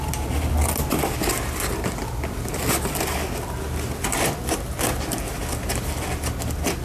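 Scissors cutting at the clear plastic wrap and tape on a cardboard package: a few short, sharp snips spaced irregularly, with faint crinkling of the plastic.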